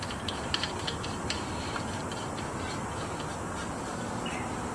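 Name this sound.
camp stove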